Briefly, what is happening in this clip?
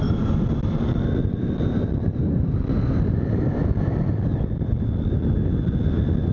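2012 Triumph Daytona 675's three-cylinder engine pulling the motorcycle along at street speed.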